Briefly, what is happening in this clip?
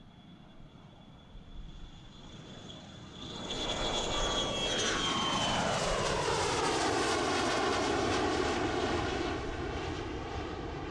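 Twin rear-engined business jet taking off and climbing away at takeoff power.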